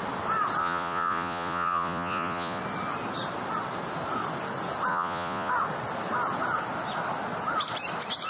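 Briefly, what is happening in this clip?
Wild outdoor ambience: a steady high insect hum under a run of short repeated calls.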